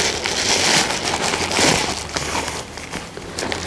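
Crinkling and rustling of a padded kraft-paper mailer as it is handled and turned over. The sound is busier in the first half, with a sharper crackle about two seconds in, then settles.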